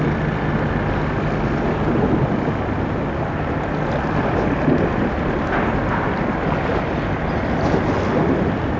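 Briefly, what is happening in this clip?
Passing crude oil tanker: a low steady engine hum over a constant wash of water and wind.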